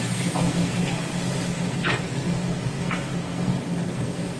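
Sliced king oyster mushrooms and carrot strips sizzling in a wok over high heat, stirred with a wooden spatula that scrapes against the pan a few times.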